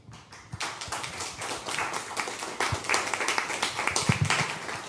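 Small audience applauding, many hands clapping fast and dense; it starts about half a second in, swells within a second, and thins out near the end.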